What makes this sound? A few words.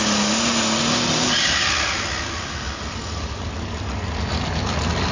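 tractor engine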